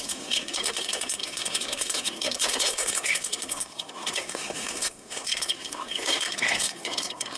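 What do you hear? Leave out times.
Ratchet wrench clicking in quick runs, with clinks of steel on steel, as bolts are run into a log turner bracket on a sawmill's galvanized steel frame.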